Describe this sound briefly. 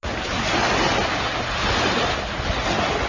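Small waves washing up onto a sandy beach and foaming back.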